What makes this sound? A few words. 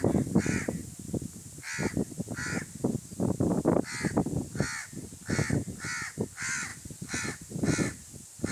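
crow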